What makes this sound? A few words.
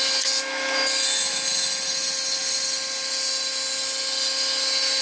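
table saw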